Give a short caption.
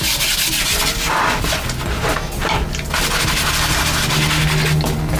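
Soft-bristled brush scrubbing a wet, soapy carpet prayer mat in quick, light strokes, the gentle brushing meant to keep the pile from pilling.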